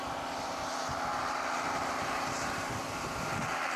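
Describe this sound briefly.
Tractor engine running steadily as it pulls a multi-furrow plough.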